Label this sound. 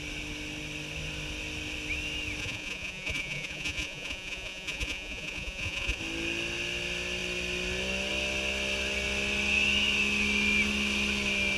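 outboard motor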